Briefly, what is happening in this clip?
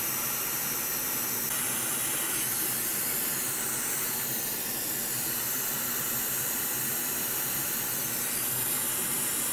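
Hot air rework station blowing a steady hiss of hot air onto a graphics card's PCIe edge connector, heating a glued gold pad to loosen it before it is pried off.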